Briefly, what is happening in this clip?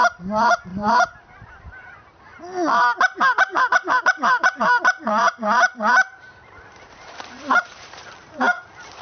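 Canada goose call blown by hand.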